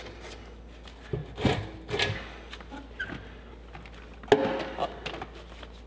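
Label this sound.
PEX expander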